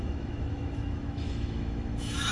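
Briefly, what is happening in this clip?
New York City subway train beside the platform, a steady low rumble with a faint electric motor hum.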